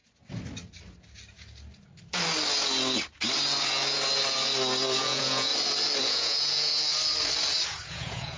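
Small handheld electric circular saw cutting through a plywood sheet. It starts about two seconds in, breaks off for a moment, then cuts steadily at a held pitch and stops about seven and a half seconds in.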